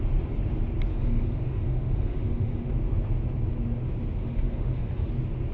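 Driving noise inside a moving car picked up by a dashcam: a steady low engine and road rumble with a faint steady hum, and a faint click about half a second in and another near the end.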